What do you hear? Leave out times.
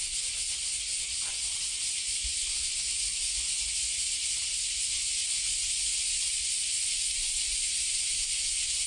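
A steady, loud, high-pitched hiss with a low rumble underneath and faint voices in the background.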